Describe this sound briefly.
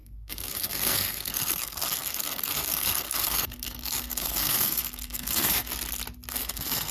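Clear plastic film crinkling and tearing as it is peeled by hand off a silicone pop-it fidget toy.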